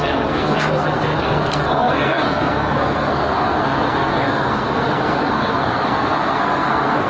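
Steady low hum of an idling vehicle engine, with faint, indistinct voices talking in the background.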